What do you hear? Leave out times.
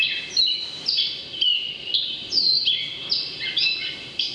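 Many small birds chirping at once, a dense, unbroken chorus of short, quick, overlapping calls.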